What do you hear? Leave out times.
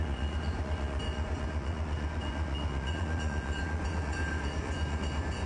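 Passenger train coaches rolling past close by: a steady low rumble of steel wheels on the rails.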